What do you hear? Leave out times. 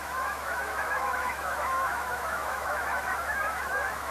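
A large flock of geese honking: many overlapping calls in a steady chorus.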